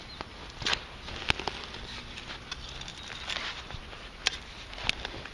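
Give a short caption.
A digging spade cutting into grass turf and levering out a clod of soil: irregular crunching and scraping with many sharp clicks.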